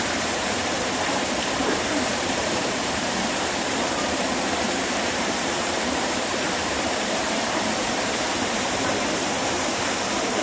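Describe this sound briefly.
Steady rushing noise of running water that never breaks, with no distinct events.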